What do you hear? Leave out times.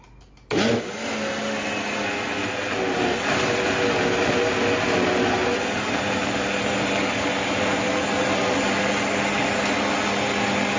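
Biolomix 2200 W blender.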